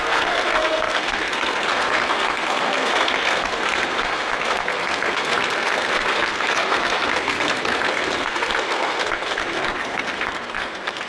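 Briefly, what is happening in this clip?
Audience applauding.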